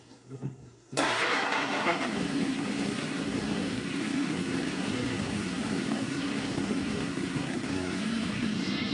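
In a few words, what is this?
air compressor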